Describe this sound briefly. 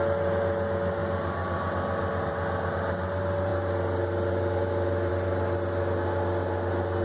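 Skid-steer loader engine running steadily at an even speed, heard close from the operator's seat, with a steady low hum and a few held higher tones over it.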